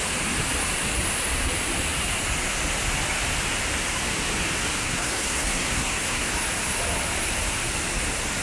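Artificial waterfalls pouring down a rock cliff into a pool: a steady rush of falling water.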